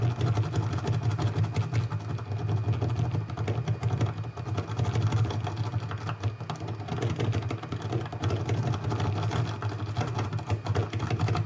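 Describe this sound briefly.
A lock-pick rake scrubbed rapidly in and out of the keyway of a Mila six-pin euro cylinder, its pin tumblers clicking and scraping as they are raked toward the shear line.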